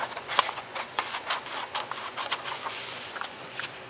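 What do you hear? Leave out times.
Scissors snipping through a paper plan sheet in a run of short, irregular cuts.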